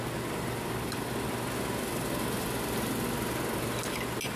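Steady background din of a restaurant dining room, with light clinks of cutlery on a plate about a second in and near the end.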